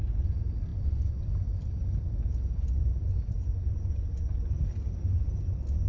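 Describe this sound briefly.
Steady low rumble of a car rolling slowly over a rough road, heard from inside the cabin, with scattered faint ticks.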